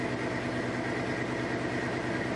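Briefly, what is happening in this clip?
1984 Chevy pickup engine idling steadily just after a cold start, heard from inside the cab. The owner judges it still running poorly after a change of oil-fouled spark plugs.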